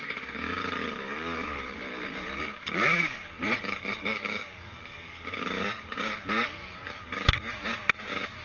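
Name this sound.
dirt bike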